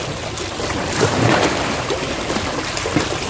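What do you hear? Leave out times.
Scattered sharp clicks and knocks of a radio-controlled scale crawler's tyres and chassis on granite rock, over a steady wash of noise that resembles lapping water.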